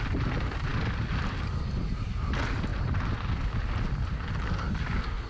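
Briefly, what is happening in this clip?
Wind buffeting the microphone and mountain-bike tyres running over a dirt jump trail, with the bike clattering now and then over bumps.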